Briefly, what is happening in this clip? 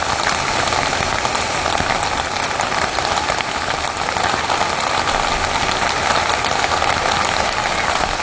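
Steady rushing background noise of the outdoor match feed.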